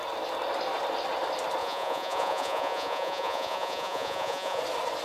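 Model railroad freight train rolling past on the layout track: a steady whirring rumble of the cars' wheels, with faint clicks as they pass over the rail joints.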